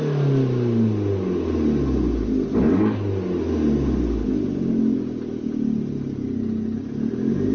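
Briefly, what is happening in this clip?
2015 Fiat 500 Abarth's turbocharged 1.4-litre four-cylinder being revved while the car stands still: a run of quick throttle blips, each rising and dropping back.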